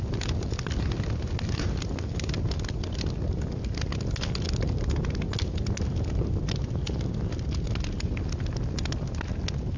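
Fire crackling over a steady low rumble, with scattered sharp pops, the loudest about nine seconds in.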